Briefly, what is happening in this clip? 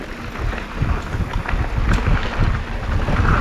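Mountain bike descending a dirt trail.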